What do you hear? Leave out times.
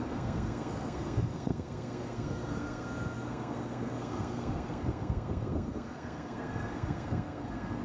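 Steady drone of electric trains standing at the platforms, their onboard equipment running.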